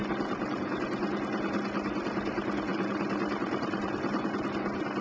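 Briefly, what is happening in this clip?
Bernina 1260 sewing machine running steadily at an even speed while free-motion quilting, its motor and needle going without a break.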